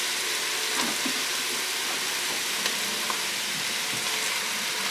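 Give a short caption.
Diced vegetables and onions sizzling steadily in a hot roasting pan, with a few faint clicks as browned rabbit pieces are laid on top.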